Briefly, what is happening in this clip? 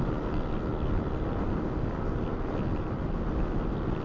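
Motorcycle engine running steadily at cruising speed, mixed with wind rush on the handlebar-mounted camera's microphone.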